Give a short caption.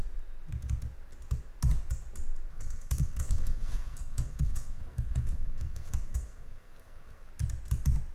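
Typing on a computer keyboard: irregular runs of keystrokes, each with a dull thud under the click.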